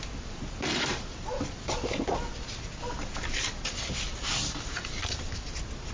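Cardstock being lifted and folded in half along a score line by hand: a handful of short paper rustles and scrapes, the loudest about half a second in.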